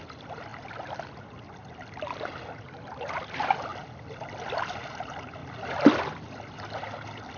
Lake Luodis, Lithuania, shore
sunny and windy day. at lakeshore